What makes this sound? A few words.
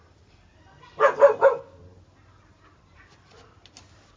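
dog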